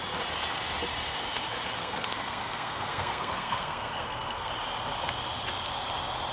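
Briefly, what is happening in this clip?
Wood fire burning in a rocket stove under a teapot.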